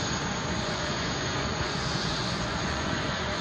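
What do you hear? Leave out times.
Steady jet-engine noise from airliners on an airport apron.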